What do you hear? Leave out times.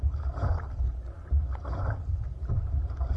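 Outrigger canoe being paddled, heard from low on the hull.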